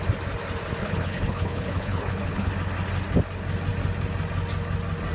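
Ford 7.3 Power Stroke V8 turbo-diesel pickup engine idling steadily, with a single short knock about three seconds in.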